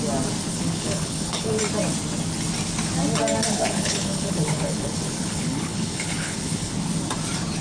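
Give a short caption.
Wagyu steaks and vegetables sizzling on a hot teppanyaki griddle, a steady frying hiss.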